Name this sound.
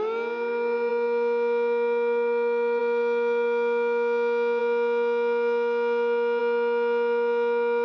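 warning siren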